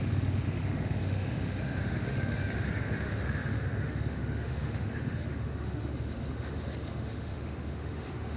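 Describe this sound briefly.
Steady low outdoor rumble of road traffic and wind.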